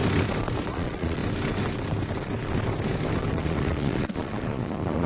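Motorcycle engines running at highway speed in a large group ride, a steady low drone mixed with wind buffeting the microphone. A short break about four seconds in.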